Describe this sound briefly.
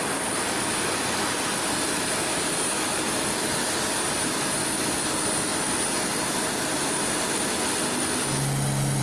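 Steady jet-turbine whine over a rushing noise on an airliner ramp.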